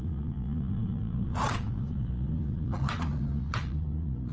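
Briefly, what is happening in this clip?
Plastic toy train turntable being rotated by hand, clicking sharply and irregularly about a dozen times as it turns, over a steady low hum.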